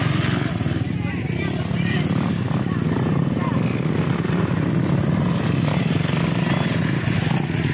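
Motocross dirt bike engines running on track in a steady, loud drone that holds its level throughout, with voices faint in the background.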